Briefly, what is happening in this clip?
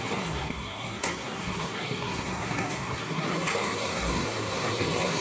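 Two-head paper plate making machine running: a steady mechanical noise with a few sharp clicks as the press dies work.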